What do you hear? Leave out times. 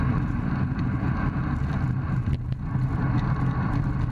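Steady wind and road rumble picked up by a bike-mounted camera's microphone while riding a road bicycle, a low, even rush with no distinct events.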